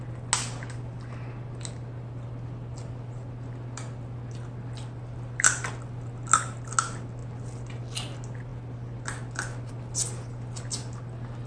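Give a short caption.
Close-miked chewing and wet lip-smacking from eating shrimp and snow crab legs. Short, sharp clicks come on and off, with a cluster of louder ones a little past the two-thirds mark, over a steady low hum.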